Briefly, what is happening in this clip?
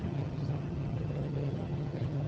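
Electric commuter train with a Toshiba IGBT VVVF traction inverter, heard from inside the car: the traction motors whine in a tone that climbs slowly as the train gathers speed. Under it runs a steady low rumble of the wheels on the rails, with scattered clicks.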